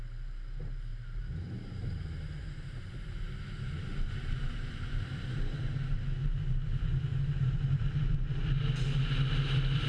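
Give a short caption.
Car engine idling with a low rumble.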